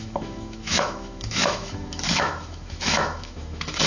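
Chef's knife chopping a white onion into thick slices on a wooden cutting board: six sharp strokes at a steady pace, a little under one a second, the first one softer.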